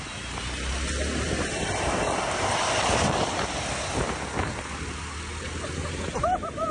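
Street traffic and wind on the microphone as a large GMC Sierra 2500HD pickup truck drives by. A steady low engine hum runs under a rush of road and wind noise that is loudest around the middle. A brief higher-pitched tone sounds near the end.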